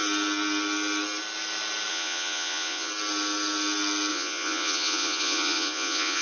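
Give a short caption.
Pégas 21-inch SCP21CE scroll saw running steadily with a fretsaw blade sawing through a wooden tree slice, a constant motor hum with the blade's rapid strokes.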